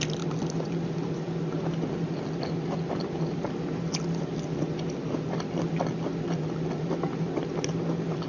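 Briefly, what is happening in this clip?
Close-miked chewing and biting with scattered small mouth clicks and smacks, from someone eating fried cod and rice by hand. A steady low hum runs underneath.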